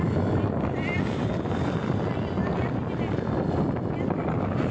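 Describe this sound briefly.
Steady motorcycle riding noise: the engine running with wind and road noise on the microphone, with a few brief snatches of voice.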